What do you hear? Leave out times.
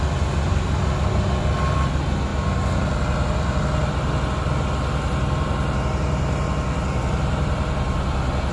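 Ford 3610 tractor's three-cylinder diesel engine running steadily under heavy load while pulling an overloaded trolley of sugarcane.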